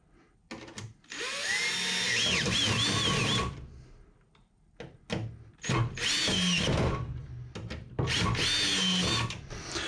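Cordless drill driving bolts tight in short stop-start runs: brief blips and three longer runs of a second or two each, the motor whine dipping and rising in pitch as each bolt takes up load.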